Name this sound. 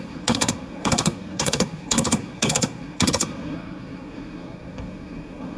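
clicking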